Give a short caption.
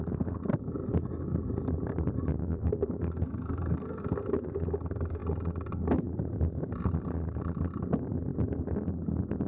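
Wind buffeting an action camera on a mountain bike ridden over a bumpy dirt trail, with constant rattling and sharp knocks from the bike and mount.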